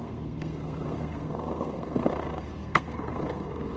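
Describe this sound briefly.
Skateboard wheels rolling on a concrete ramp, the rumble swelling and fading as the rider goes up and down the transitions. A few sharp clacks of the board cut through.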